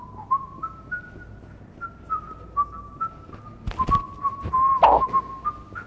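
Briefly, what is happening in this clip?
A person whistling a tune of short stepping notes.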